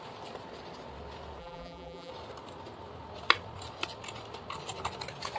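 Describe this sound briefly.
Scissors cutting through coloured paper in faint, scattered snips and clicks, with a few louder snips.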